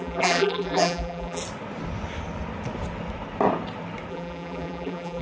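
Handling noise: three quick knocks and clicks in the first second, then one more about three and a half seconds in, over a steady low hum.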